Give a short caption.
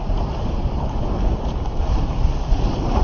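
Wind noise on the microphone over the rush and splash of water along a Bic Bamba raceboard as it sails through chop.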